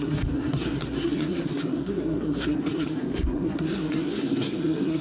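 Baseball trading cards being handled and flipped through: faint rustling and soft clicks, with two soft thumps, over a steady low hum.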